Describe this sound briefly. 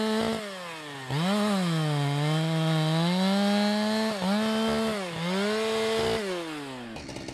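Ported Husqvarna 365 X-Torq two-stroke chainsaw running at full throttle while bucking a log. The engine pitch dips each time the chain bites under load and climbs again as it frees, with stretches of lower, rougher running while buried in the cut.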